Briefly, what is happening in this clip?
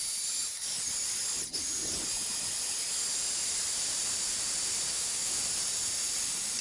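Portable band saw cutting through a steel round bar.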